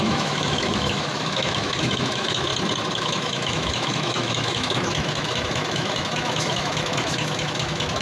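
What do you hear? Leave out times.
Tractor diesel engine running with a fast, even beat.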